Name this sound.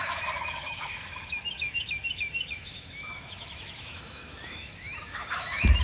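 turkey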